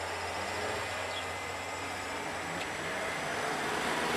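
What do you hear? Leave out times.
A car drives across the level crossing and passes close by.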